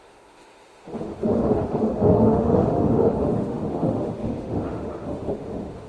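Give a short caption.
Thunder.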